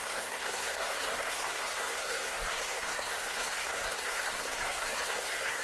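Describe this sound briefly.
Small waterfall cascading over boulders into a pool.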